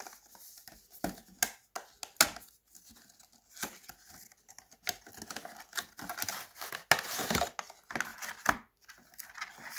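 Cardboard packaging being handled and opened by hand: a string of sharp taps and clicks as the box, its card insert and flaps are pulled and folded, with papery rustling and crinkling between them. The sharpest click comes about two seconds in, and the rustling is thickest around seven seconds in.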